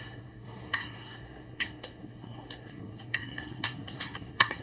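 Spoon and fork clinking and scraping on a dinner plate while eating, in several short, sharp clinks spread through the few seconds.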